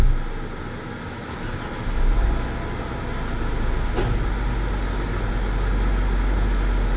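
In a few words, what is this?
Jeep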